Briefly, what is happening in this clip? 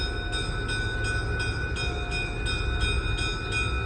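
Burlington E5A 'Silver Pilot' passenger diesel locomotive, with its twin EMD 567 V12 two-stroke engines, running as it rolls slowly past at close range: a steady low drone with a few thin, steady tones above it.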